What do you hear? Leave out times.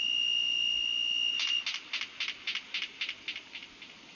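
A soundtrack effect.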